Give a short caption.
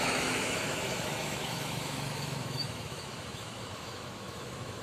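Road traffic passing.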